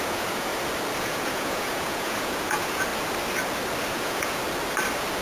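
A few light, sharp clicks, about six from the middle on, over a steady faint hiss: a mixing bowl and utensil knocking lightly as chocolate cheesecake batter is poured from the bowl into a metal springform pan.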